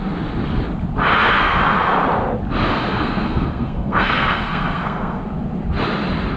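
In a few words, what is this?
breathing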